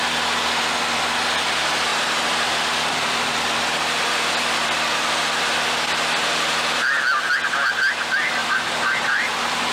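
Steady aircraft engine and cabin noise, heard from inside the aircraft, with a constant low engine drone. About six and a half seconds in, a short stretch of muffled talk breaks through for about two seconds.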